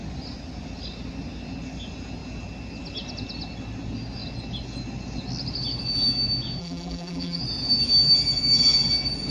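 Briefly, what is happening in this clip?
EU07 electric locomotive hauling a passenger train with its brakes not released: dragging brake shoes make a steady high-pitched squeal on the wheels.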